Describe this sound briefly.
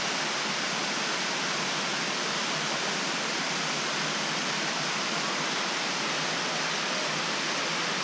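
Benton Falls, a multi-tiered waterfall cascading over stepped rock ledges, rushing steadily as a dense, even wash of falling water.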